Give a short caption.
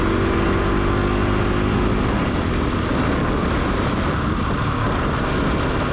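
Motorcycle engine running as the bike rides along.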